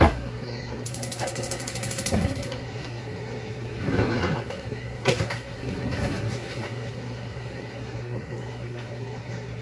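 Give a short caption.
Kitchen handling sounds over a steady low hum.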